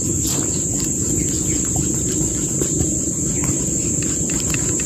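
A steady, high-pitched insect chorus over a low rumble, with a few faint scattered ticks.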